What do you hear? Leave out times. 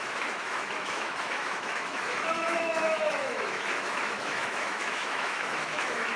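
Audience applauding steadily and densely.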